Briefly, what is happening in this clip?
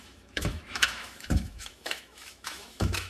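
Footsteps and handling knocks from someone walking while carrying a phone camera: a few scattered dull thumps with quiet room tone between.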